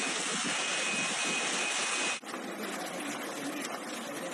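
Steady roar of storm wind and rain on the microphone. It breaks off abruptly a little over two seconds in and goes on slightly quieter as a second recording of wind-driven rain.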